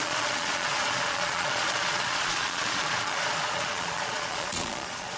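RFC 4-4-1 water filling machine for 5L bottles (washing, filling and capping heads over a conveyor) running with a steady mechanical hum and a steady tone, with one sharp knock about four and a half seconds in.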